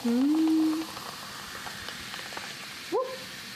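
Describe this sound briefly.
Sparkling water poured from a can over ice into a glass jar, fizzing with a steady hiss.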